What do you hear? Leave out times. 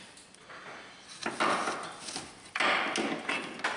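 Hand ratchet clicking in repeated bursts as it is swung back and forth to loosen and back out the cylinder head bolts on a Subaru EJ253 flat-four, with short pauses between bolts.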